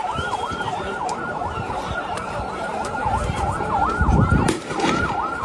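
Emergency vehicle siren in a fast yelp, sweeping up and down about three times a second, with one sharp bang about four and a half seconds in.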